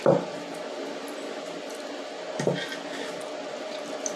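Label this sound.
handling knocks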